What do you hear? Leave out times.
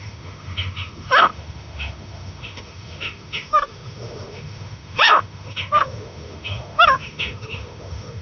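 Female grey francolin (teetar) calling.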